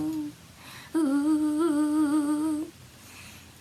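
A girl humming two long held notes, each with a slight waver, the second from about a second in to nearly three seconds; a short falling vocal sound comes at the very end.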